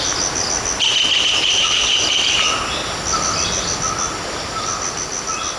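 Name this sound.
insects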